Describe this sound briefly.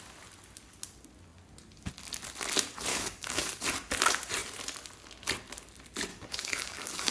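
Pink clear slime packed with small beads and sequins being squeezed, stretched and folded by hand, giving a dense run of crackling, popping clicks and squishes.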